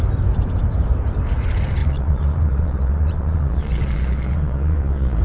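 Wind noise on the microphone, a steady low rumble, with three short harsh calls spaced a couple of seconds apart.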